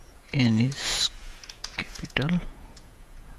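A man's short voiced sounds, hesitation-like, with speech starting near the end and a few faint computer keyboard clicks in between.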